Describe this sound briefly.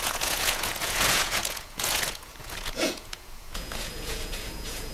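Plastic packaging crinkling and rustling as it is handled.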